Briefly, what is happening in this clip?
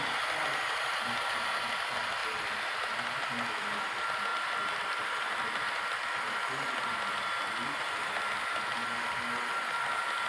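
Model freight cars rolling past on sectional track: a steady rattling clatter of the wheels running over the rails and joints.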